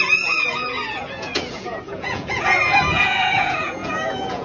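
Chickens calling in a hall full of penned show birds: roosters crowing and hens clucking, with one long crow about two seconds in as the loudest call.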